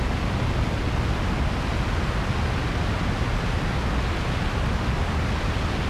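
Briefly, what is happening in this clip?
Steady rush of wind over a camera mounted outside under the wing of a Cessna 182RG climbing out just after takeoff, with the airplane's engine and propeller mixed in beneath.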